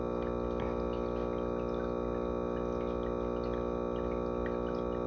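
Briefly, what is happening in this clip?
Aquarium filter motor humming steadily, a cluster of constant tones, with faint water trickling and small ticks.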